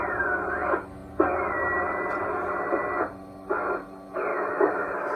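An Atwater Kent Model 10 breadboard radio plays a broadcast with a thin, narrow sound. It cuts out briefly three times while the tuning dial is turned, and whistles glide down and up in pitch over the program.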